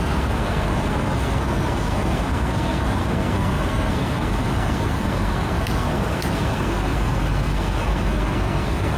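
Road traffic and a moving vehicle: a steady low rumble, with two sharp clicks about half a second apart midway through and another near the end.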